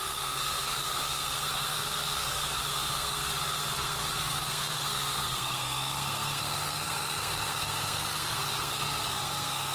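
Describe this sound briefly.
Electric motors and propellers of a multirotor camera drone, heard from the camera on board.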